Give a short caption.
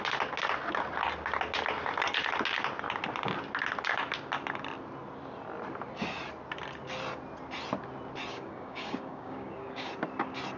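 Sheet of cardboard being handled and pressed against a van's rear door frame as a paint mask, crinkling and scraping with sharp clicks.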